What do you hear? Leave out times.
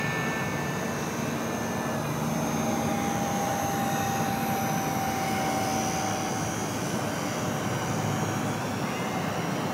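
Radio-controlled P-51 model airplane flying at a distance, its motor and propeller making a faint whine that wavers in pitch.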